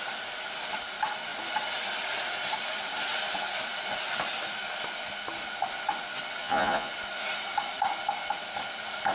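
Minced shallots, garlic, ginger and chili sizzling in a stainless steel saucepan as a wooden spoon stirs and scrapes them. Scattered sharp taps of the spoon against the pan, most of them in the last few seconds.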